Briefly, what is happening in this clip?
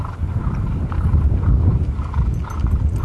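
Hoofbeats of polo ponies galloping on turf, uneven and continuous.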